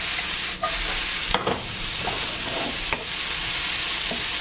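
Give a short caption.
Cabbage, onion and garlic sizzling steadily in bacon fat in a skillet while the pan is tossed and a wooden spoon stirs through the vegetables. Scattered clicks and knocks of spoon and pan run through the sizzle.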